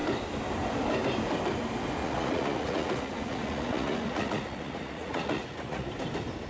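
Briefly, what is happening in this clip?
JR Kyushu 783 series limited-express electric train, the Midori and Huis Ten Bosch sets coupled, passing through the station without stopping. Its wheels rumble steadily and clack now and then over rail joints as the cars run by.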